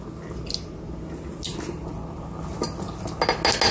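Plastic spoon knocking and scraping against a nonstick pot while stirring rice in coconut milk: a couple of single clicks, then a quick run of sharp knocks near the end.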